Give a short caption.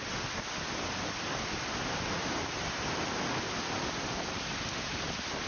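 Heavy hail and strong wind in a severe thunderstorm: large hailstones pelting the pavement in a dense, steady, really loud rush of noise, with wind gusting on the microphone.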